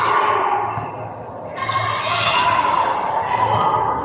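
Indoor volleyball rally: players' shouts and calls ring out in a large, echoing sports hall, with a few sharp hits of the ball. The sound dips about one and a half seconds in, then the calls pick up again.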